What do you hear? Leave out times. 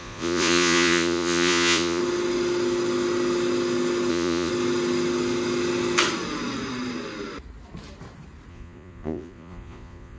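A small power sanding disc starts up, and the wooden knife handle is pressed against it in about five loud bursts of sanding, with the motor humming between them.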